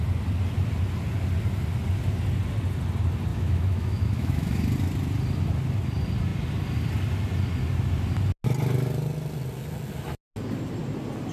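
Steady low rumble of road and engine noise heard inside a moving car, a taxi. It drops out twice briefly near the end.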